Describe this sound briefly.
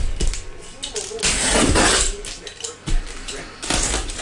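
Cardboard shipping case being handled and slid across a desk.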